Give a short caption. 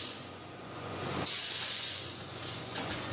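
Curled square paper baking cup forming machine running through its cycle.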